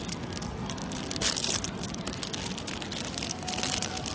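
Plastic toy packaging crinkling and rustling as hands pick through and handle blind-bag packets, loudest about one and a half seconds in.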